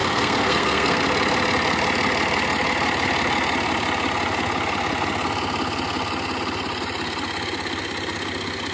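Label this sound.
tractor engine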